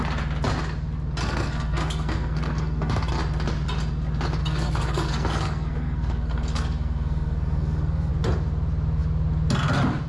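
Steel transport chains clinking and rattling as they are gathered and hooked up around a chain binder, with a louder metal clank near the end, over a steady low hum.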